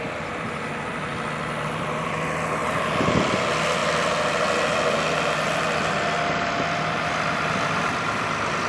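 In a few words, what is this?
tractor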